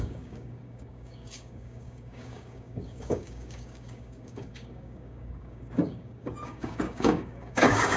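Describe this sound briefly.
Suzuki Samurai four-cylinder engine, its valve cover off and the rockers covered by a plastic bag, being started.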